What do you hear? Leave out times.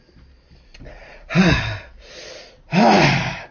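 Men gasping and blowing out hard breaths, four or five in turn, some ending in a short falling groan, from the burn of an extremely hot chili-coated peanut.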